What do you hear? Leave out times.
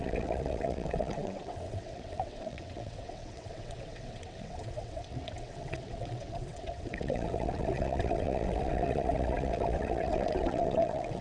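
A scuba diver's breathing heard underwater through the camera housing.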